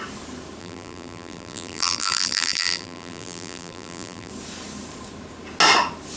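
Metal spoon clinking against a stainless-steel mixing bowl: a quick run of clinks about one and a half seconds in, then a single knock near the end.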